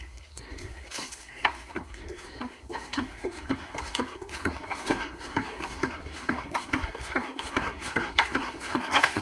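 Single-cylinder Imperial Super Diesel hit-and-miss engine being turned over by hand for a start: a rapid, rhythmic mechanical clicking and clattering, loudest near the end.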